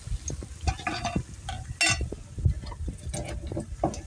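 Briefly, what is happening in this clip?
A metal spoon stirring and scraping a thick fritter batter of bean and gram flour in a plastic tub, with scattered sharp clicks and knocks of the spoon and utensils against the containers. Faint sizzling of fritters frying in oil in a small pan runs underneath.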